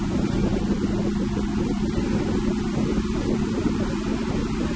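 Steady low drone of a running engine, with a constant hum that does not change in pitch or level.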